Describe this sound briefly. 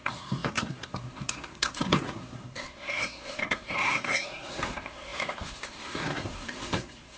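Metal clinks, taps and rubbing as a circular saw blade is tightened on its arbor with a hand tool and turned by hand, with a few short metallic rings from the steel blade.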